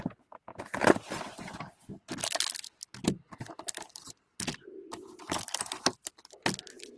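Cardboard trading-card box and foil card packs being handled: an irregular run of scrapes, taps and crinkles as the box is opened and the packs are moved, with a longer rubbing sound from about four and a half seconds in.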